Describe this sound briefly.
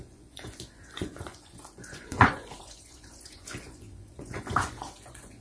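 Two wooden spoons tossing sauced macaroni in a glass baking dish: soft wet squelches and scattered short knocks of the spoons against the dish.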